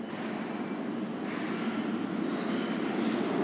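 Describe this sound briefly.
An Alstom-built R160A subway train enters the station, and its rumble of wheels on rail grows steadily louder as it draws alongside the platform.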